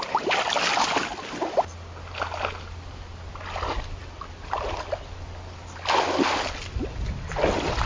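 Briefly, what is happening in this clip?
Muddy pond water splashing and sloshing in irregular bursts as a person wades and thrashes through it.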